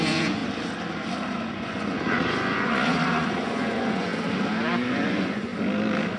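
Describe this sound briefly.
Dirt bike engine running hard, its pitch rising and falling as the rider works the throttle.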